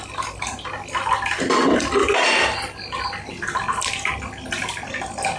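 Close-miked wet chewing and mouth sounds of someone eating fried chicken with his hand, with a louder burst of noise about one and a half to two and a half seconds in.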